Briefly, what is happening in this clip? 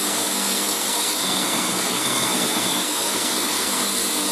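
Electric motor spinning a cloth buffing wheel on a mandrel, running steadily with a high whine, while a red micarta knife handle is buffed against it.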